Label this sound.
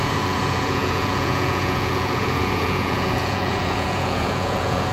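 diesel engine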